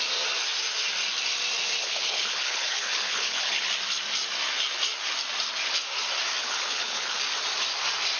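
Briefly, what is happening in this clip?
Large right-angle disc sander grinding wood off a carved mandolin top, a steady whirring, scraping noise as it rough-carves the top down toward its drilled depth holes.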